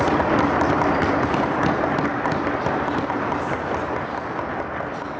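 Audience applause, many hands clapping at once, slowly dying away.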